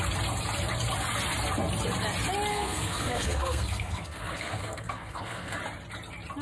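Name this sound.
shower sprayer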